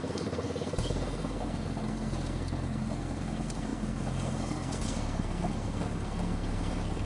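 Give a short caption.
Sport quad bike's engine running steadily while riding along a gravel track.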